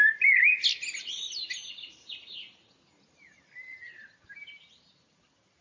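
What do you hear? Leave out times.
A songbird singing.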